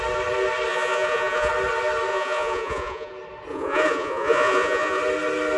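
Steam locomotive's chime whistle blowing a long, loud chord of several steady notes. It breaks off a little past halfway and sounds again with a wavering start.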